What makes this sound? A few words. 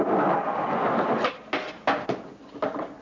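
skateboard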